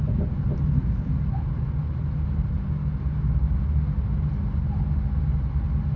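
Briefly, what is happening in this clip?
High-speed train running, a steady low rumble heard from inside the passenger car.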